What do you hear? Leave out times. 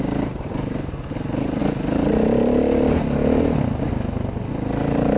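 Dirt bike engine heard from on the bike, revving up and easing off again and again as it rides a rough trail, with a few sharp knocks and some clatter.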